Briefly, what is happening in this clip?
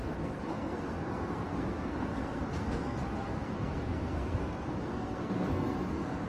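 R160 subway car running along the line, heard from inside the car: a steady rumble and rail noise.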